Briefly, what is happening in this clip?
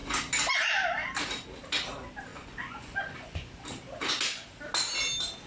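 Hand tools clicking and clinking against metal on a motorcycle engine as its bolts are worked, some knocks ringing briefly.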